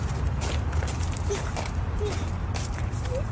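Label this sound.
footsteps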